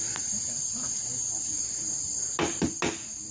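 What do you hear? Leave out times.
Steady high insect trill.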